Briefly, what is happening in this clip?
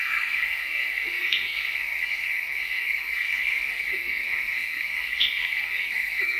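Animal-call ambience: a dense, steady chorus of short chirping calls.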